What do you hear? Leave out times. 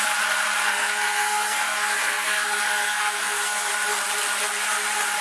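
Immersion (stick) blender running in a jug of cold-process soap batter, blending it toward trace as it thickens.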